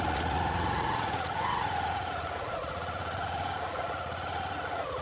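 A vehicle's engine running under load as it is driven through a shallow flooded river crossing, its pitch wavering up and down, over the wash of water around it.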